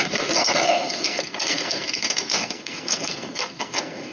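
Light, irregular metal clinks and rattles as the clamp holding a turbocharger to its exhaust side is handled and fitted by hand, with some crinkling of aluminium foil. The clinks come thickest in the first second and thin out after.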